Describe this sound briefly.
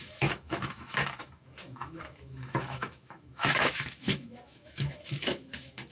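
Hands handling a plastic extension switch board box, its cover and wires: a run of small plastic clicks, taps and rustles.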